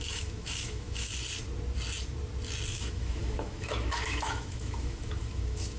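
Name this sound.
safety razor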